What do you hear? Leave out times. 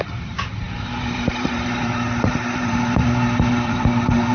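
Harbor Breeze Whitestar ceiling fan motor running without its blade arms.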